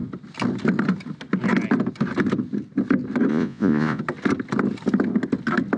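Rapid, irregular knocks, taps and rustling from hands working a small chain pickerel off a micro popper's treble hooks, easing off near the end.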